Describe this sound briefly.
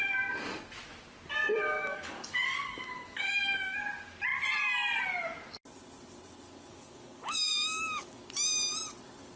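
Cats meowing. First come meows that swing up and down in pitch.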